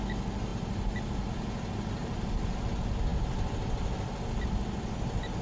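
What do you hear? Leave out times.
Volkswagen cherry-picker truck's engine idling steadily.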